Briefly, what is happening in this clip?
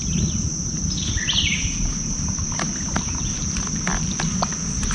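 Insects keeping up a steady high-pitched drone.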